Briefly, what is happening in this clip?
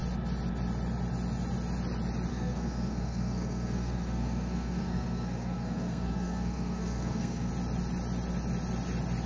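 A painting booth's twin exhaust fans and an air compressor run with a steady hum.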